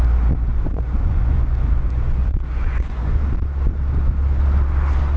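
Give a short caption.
Car engine and road noise heard from inside the cabin while driving: a loud, steady low drone.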